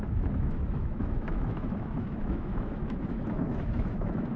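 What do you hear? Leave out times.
Wind buffeting the microphone: a steady, loud low rumble with scattered crackles.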